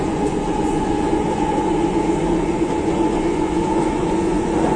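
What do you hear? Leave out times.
Delhi Metro train running on elevated track, heard from inside the coach: a steady hum and whine of motors and wheels on rail.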